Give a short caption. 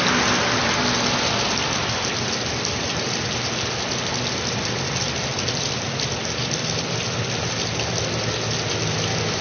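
Steady rain with water gushing from a drain pipe onto wet pavement.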